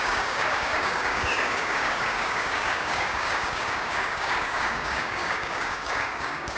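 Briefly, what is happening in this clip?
Audience applauding.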